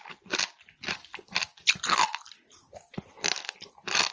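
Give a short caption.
Close-miked chewing of raw warty sea squirt (Styela plicata), its tough skin crunching in quick, irregular crunches.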